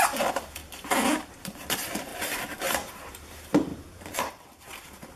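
Scissors slicing through packing tape along the seam of a cardboard box, with cardboard scraping and rustling as it is handled. Two sharp clicks come a little under three and a half seconds in and about half a second later.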